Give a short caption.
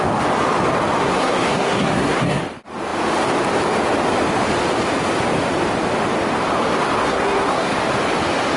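Surf breaking and wind noise on the microphone, with an approaching S11 class diesel multiple unit faintly beneath.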